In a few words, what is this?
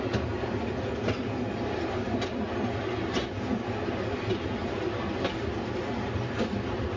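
train wheels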